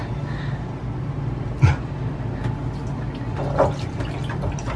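A steady low engine hum, with scattered clicks and knocks from hose fittings being handled in the engine compartment; the loudest knock comes about two seconds in.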